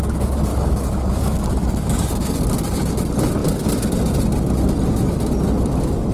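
UAZ-452 van driving on a gravel forest road, heard from inside the cab: a steady low engine drone and tyre noise with constant fine rattling and knocking.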